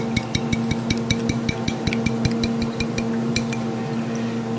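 Glass jar of Alfredo sauce clinking in a quick run of light ringing taps, about five a second, as it is knocked to work the thick sauce out. The taps stop about three and a half seconds in, leaving a steady low hum.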